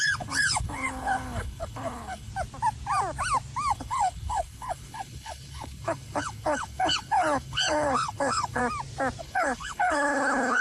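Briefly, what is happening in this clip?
A litter of three-week-old Labrador puppies whimpering and squeaking.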